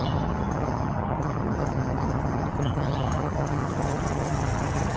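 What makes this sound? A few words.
frying eggs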